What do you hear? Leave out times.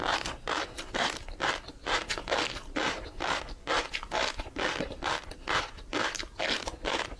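Close-miked chewing of flying fish roe.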